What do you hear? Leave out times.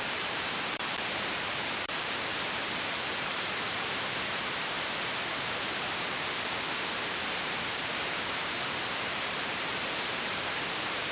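Steady hiss of analog television static: white-noise snow with no picture or programme sound.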